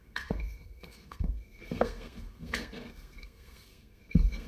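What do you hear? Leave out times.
A glass bottle used as a rolling pin, rolling out dumpling wrappers on a floured wooden board: a string of rolling strokes and knocks of glass on wood.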